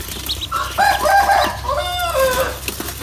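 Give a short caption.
Ducklings peeping in short, high chirps while their bills peck feed off the floor of an aluminium basin, making many small clicks.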